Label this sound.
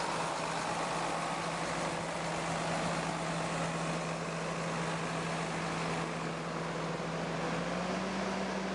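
tractor engine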